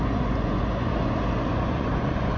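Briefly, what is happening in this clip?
A trackwork train of yellow on-track maintenance machines rolls slowly past, with a steady low rumble of running gear and diesel engines.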